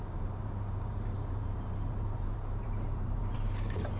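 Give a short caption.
Steady low hum of a motor or engine running.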